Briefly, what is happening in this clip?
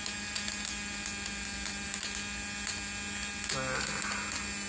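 Small Mini 4WD electric motor running at low voltage, about 2 V, spinning a wheel in lighter fluid inside a glass jar to wash bearings: a steady hum with many small irregular clicks and rattles.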